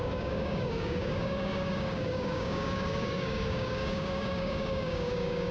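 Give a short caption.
FPV quadcopter's motors and propellers whining in flight, heard through the onboard camera: a steady buzzing whine whose pitch wavers up and down with the throttle, over a low rumble of wind.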